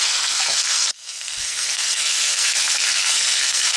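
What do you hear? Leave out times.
Chopped beetroot frying with a steady sizzle in a non-stick kadai while it is stirred with a spatula.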